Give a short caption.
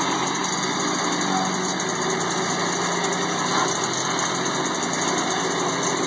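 Walk-behind stump grinder's small gasoline engine running steadily at high speed while its cutter wheel grinds into a tree stump.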